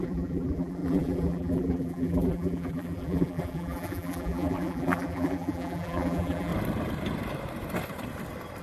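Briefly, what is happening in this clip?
Engine of a Max Buffalo 6x6 amphibious ATV running under load as it crawls over rough rocky ground.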